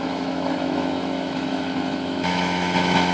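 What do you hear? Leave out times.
The Storch's Rotax 582 two-stroke twin engine and propeller running steadily at taxi power.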